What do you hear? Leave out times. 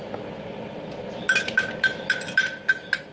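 Chipping hammer knocking slag off a fresh stick-weld bead on a steel block.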